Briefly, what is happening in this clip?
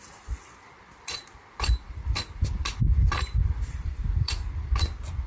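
Hatchet chopping at the base of a thin upright sapling.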